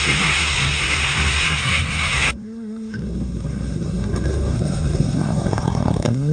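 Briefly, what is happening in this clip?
Turbocharged 2.3-litre stroked 4G63 four-cylinder of a Mitsubishi Lancer Evo VI accelerating hard, its pitch climbing and dropping back again and again as it is revved up and shifted.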